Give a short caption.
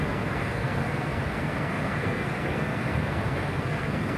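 Steady road noise heard inside a car driving at speed: engine drone with tyre and wind noise.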